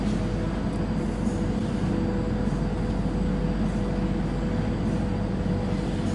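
Steady mechanical hum inside the Tiger Sky Tower's rotating observation cabin as it moves, with a few constant tones over an even rumble.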